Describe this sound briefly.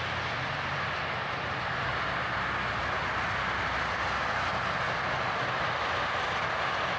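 Steady hiss of highway traffic, tyres running on wet, slushy pavement, with a faint engine hum underneath.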